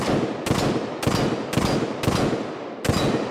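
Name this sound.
rifle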